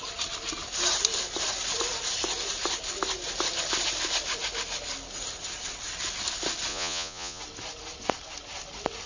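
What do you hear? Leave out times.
Ripe palmyra palm (tal) fruit being rubbed by hand against perforated steel colanders to work out the pulp.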